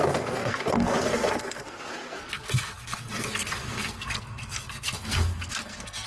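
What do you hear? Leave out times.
Pigs eating grain feed close up.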